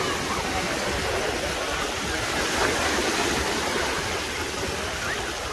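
Surf washing onto a beach: a steady, even wash of waves.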